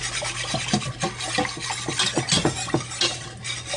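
Wire whisk stirring a milk-based white sauce in a stainless steel saucepan, with irregular light clicks and scrapes of the wires against the pan's sides and bottom, two or three a second.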